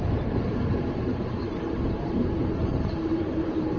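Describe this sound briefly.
Mumbai suburban local train, an electric multiple unit, running along a station platform, heard from its open doorway: a loud, steady rumble of wheels on rail.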